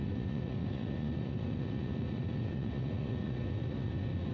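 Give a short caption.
Boeing 737-500 jet engines and airflow heard from inside the passenger cabin as a loud, steady drone. Several even engine tones sit over a deep rumble, with no change in pitch or level.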